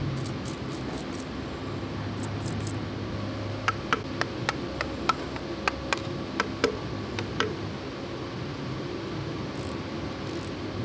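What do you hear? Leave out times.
Hand tools working the bolts on a StuG III transmission.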